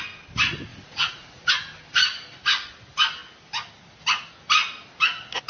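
Young macaque giving short, repeated cries, about two a second, while it is massaged.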